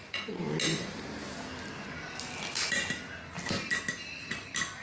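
Kitchen scissors snipping through the crisp, burnt crust of a frozen pizza: a series of sharp snips and crunches, closer together in the second half, with the blades clicking shut.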